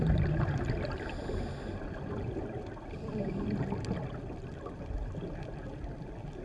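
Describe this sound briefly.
Scuba diver breathing through a regulator underwater.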